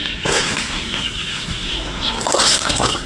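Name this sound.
fish splash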